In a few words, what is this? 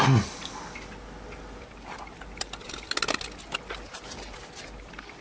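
cough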